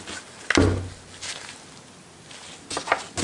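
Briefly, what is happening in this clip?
Electric screwdriver run in a quick series of short bursts on screws, its whine wavering up and down in pitch with each burst.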